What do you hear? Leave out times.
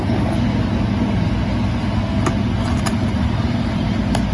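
Small cardboard toy boxes being picked up and handled: a few light taps and clicks of cardboard.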